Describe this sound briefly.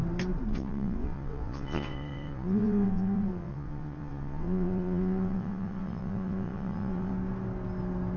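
JCB Fastrac 4220 tractor's six-cylinder diesel running steadily under load while plowing snow, heard from inside the cab.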